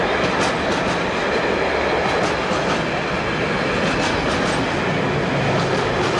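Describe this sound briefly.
Container freight train's wagons rolling past, a steady rumble with irregular clatter from the wheels on the rails.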